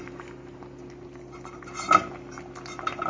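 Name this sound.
pots and utensils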